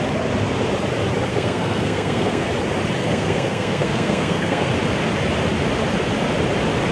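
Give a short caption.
Rushing water of a fast mountain river and small waterfall in a narrow rock canyon.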